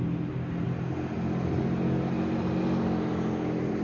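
Motor vehicle engine running at low speed as it drives slowly past close by, a steady low hum that drops away just as the vehicle moves on.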